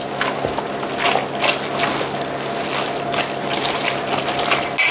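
Cooked vegetable filling being stirred and folded with a spatula in a stainless steel bowl: soft, wet squishing and light scraping, with one short sharp knock near the end.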